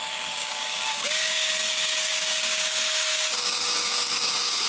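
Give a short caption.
Handheld power sander with a round sanding disc abrading a rusted steel blade, its motor tone wavering as it is pressed and moved.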